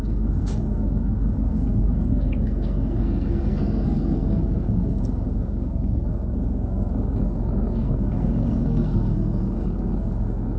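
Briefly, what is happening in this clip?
Steady low rumble of a car heard from inside its cabin, with a couple of faint clicks.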